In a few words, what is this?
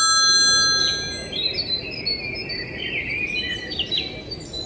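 ringing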